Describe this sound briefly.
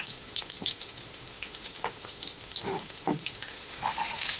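Battered fish frying in hot oil in a pan: a steady sizzle full of sharp crackles and spits.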